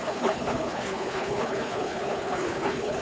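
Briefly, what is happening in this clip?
Handheld gas torch burning with a steady hiss as its flame is passed over wet acrylic paint to take out air bubbles.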